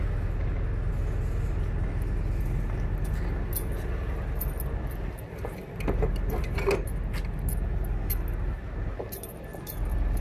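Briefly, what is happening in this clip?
Volkswagen L80 truck's diesel engine idling with a steady low rumble.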